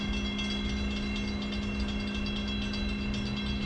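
Diesel freight locomotive running as the train comes on slowly, a steady drone with a low hum and fainter steady higher tones.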